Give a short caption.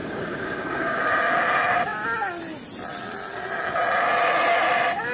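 Jungle ambience.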